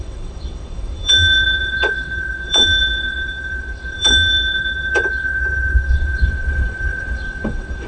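Small hanging metal bell struck three times about a second and a half apart, each strike ringing out in one clear high tone that fades slowly, with a few lighter clinks between the strikes.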